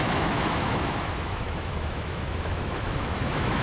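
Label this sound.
rain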